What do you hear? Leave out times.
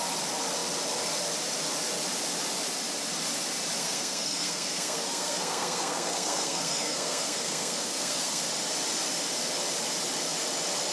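Jet engines of F/A-18 Hornet fighters running on an aircraft carrier's flight deck: a loud, steady rushing noise with no breaks.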